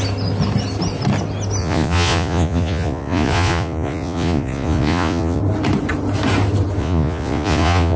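Horse eating grain feed from a trough: quiet, irregular munching and rustling of the feed, over a faint steady low hum. A few faint bird chirps near the start.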